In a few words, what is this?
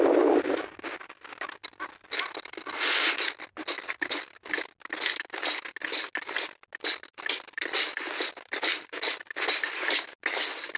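frogs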